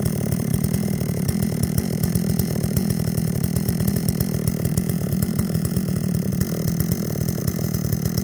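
Stihl MS 382 two-stroke chainsaw engine idling steadily with its clutch cover off. It still runs despite a crankshaft twisted at the clutch end, showing the engine did not seize.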